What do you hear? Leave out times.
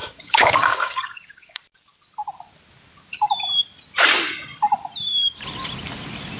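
Outdoor lakeside sounds: a few sharp knocks and short chirping calls.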